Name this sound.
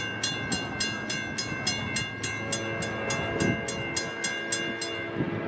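freight train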